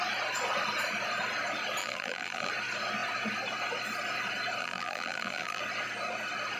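Steady rushing noise of a commercial kitchen's exhaust hood and gas range, easing slightly over the span.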